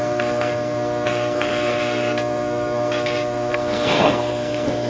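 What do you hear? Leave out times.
Steady electrical mains hum, broken by a few scattered sharp clicks and knocks.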